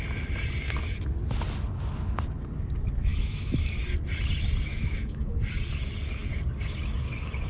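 Spinning reel being cranked against a fish on a bent rod, its gears turning in spells with a few sharp clicks, over heavy wind rumble on the microphone.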